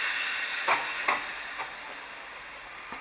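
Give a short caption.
Large scooter being wheeled over stone paving with its engine off.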